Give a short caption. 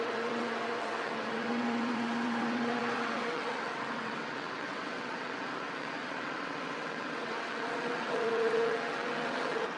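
Cat 336F demolition excavator's C9.3 diesel engine running under load, with a steady hydraulic whine as the long-front boom works.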